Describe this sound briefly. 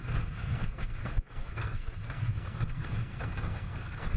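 Wind buffeting and water rushing past an action camera worn on a windsurfer planing at speed.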